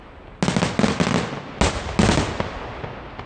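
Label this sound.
fireworks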